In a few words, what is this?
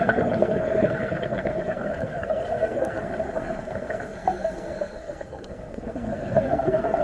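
scuba regulator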